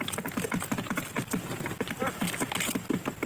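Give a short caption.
Quail pecking and stepping on a cardboard ramp.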